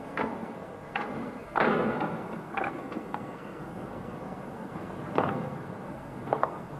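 About half a dozen sharp clacks and clunks of rifles and gear being handled, spaced irregularly, the loudest about one and a half seconds in.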